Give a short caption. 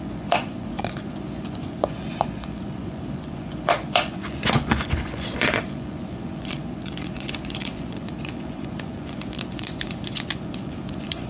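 Scattered sharp clicks and pops from plastic and silicone fidget toys being handled.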